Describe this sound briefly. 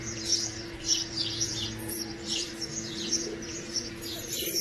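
Domestic pigeons cooing in a run of low coos, with many small birds chirping quickly and constantly over them and a steady low hum underneath.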